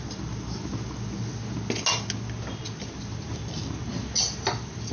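Perforated metal spatula clinking and scraping against a metal pan as fried beans are stirred. One sharp clink about one and a half seconds in is the loudest, with a couple more near the end.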